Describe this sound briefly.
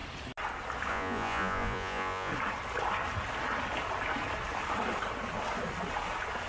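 Water flowing and trickling steadily, like a small garden stream or water feature.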